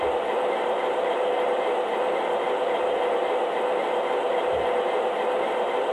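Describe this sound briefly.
MTH Premier O-scale CSX Dash 8 model diesel locomotive's onboard sound system playing a steady diesel idle through its small speaker, with the model standing still.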